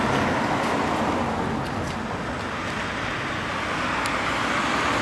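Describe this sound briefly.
Kawasaki Zephyr 1100's air-cooled inline-four idling steadily through a MID-KNIGHT aftermarket exhaust.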